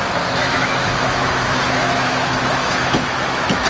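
A steady low hum under outdoor background noise with indistinct voices, and a few sharp clicks near the end.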